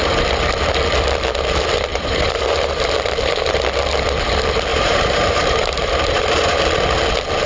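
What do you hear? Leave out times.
Loud, steady wind rush buffeting the microphone of a camera carried on a fast downhill road-bike ride, with a deep rumble and a constant hiss of road noise.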